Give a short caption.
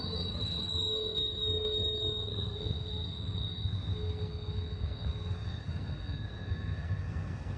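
Double-stack intermodal freight train's well cars rolling past with a steady low rumble.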